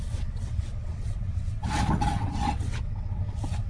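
Metal hardware on a center-pivot irrigation tower being worked by hand: a brief scraping rub with a short squeak about two seconds in, over a steady low hum.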